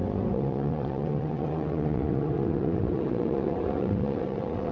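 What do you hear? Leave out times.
Chevrolet Camaro ZL1's supercharged V8, heard from inside the cabin, pulling hard under acceleration with its pitch climbing steadily.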